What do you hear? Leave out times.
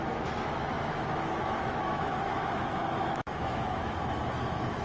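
Steady low hum and background room noise.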